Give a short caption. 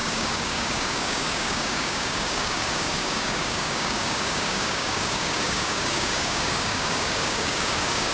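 Steady rush of fast-flowing mountain water, an even unbroken sound with no change in strength.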